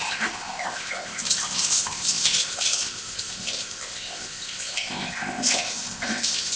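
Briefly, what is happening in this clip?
Kitchen faucet running onto a whole raw chicken being rinsed in the sink, the water splashing unevenly as hands turn and rub the bird.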